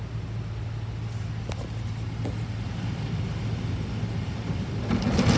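Ryko automatic car wash heard from inside the car: a steady low hum with water running over the glass. About five seconds in, a louder rushing, scrubbing noise sets in as the wash's cloth brushes reach the car.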